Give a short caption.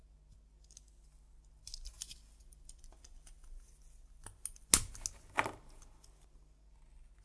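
Plastic LEGO bricks, axles and gears clicking and tapping as they are handled and pressed together.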